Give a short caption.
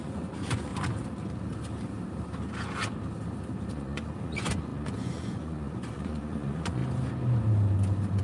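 Steady low rumble inside a car's cabin.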